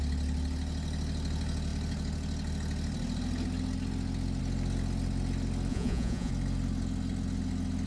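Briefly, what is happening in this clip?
Hyster RC150 forklift's six-cylinder gasoline engine running under load as the truck is driven and the forks are worked, its speed rising and falling several times.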